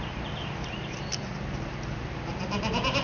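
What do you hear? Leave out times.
Goat bleating.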